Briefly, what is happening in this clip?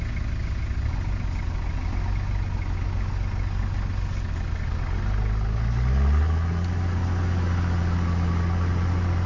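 Diesel 4WD engine running steadily.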